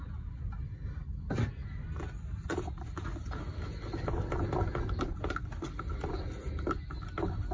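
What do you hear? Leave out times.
A stick stirring paint in a plastic cup, clicking rapidly against the sides in several quick runs.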